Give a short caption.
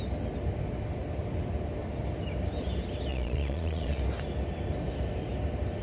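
Steady low rumble of outdoor background noise.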